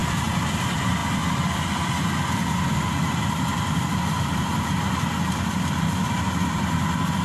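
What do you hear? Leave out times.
Combine harvester engine running steadily while the machine cuts and threshes rice.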